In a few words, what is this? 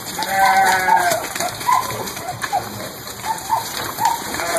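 sheep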